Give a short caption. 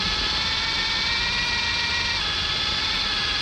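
A small electric motor whining steadily.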